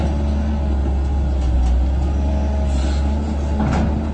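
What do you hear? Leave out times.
Caterpillar 320C excavator's diesel engine running steadily under working load as it digs, with several short clanks and scrapes from the bucket working through the dirt.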